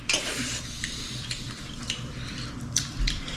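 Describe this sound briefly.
Eating sounds at a meal: scattered light clinks and taps of dishes and cutlery, over a steady low hum.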